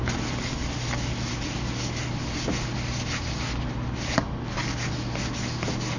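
Stack of baseball trading cards being slid and flipped one by one between two hands: cardstock rubbing and brushing, with small clicks as card edges snap past each other. A low steady hum runs underneath.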